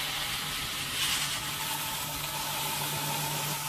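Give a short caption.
A steady combine engine hum from inside the cab.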